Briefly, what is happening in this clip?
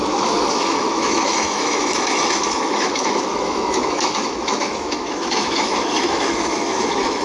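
Automated side-loader garbage truck running at the curb, its engine and hydraulics making a steady mechanical noise with frequent knocks and rattles.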